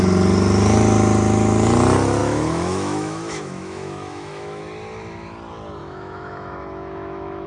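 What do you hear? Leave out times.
Twin-turbocharged Ford Coyote 5.0 V8 in a Mustang GT, running steadily at the starting line.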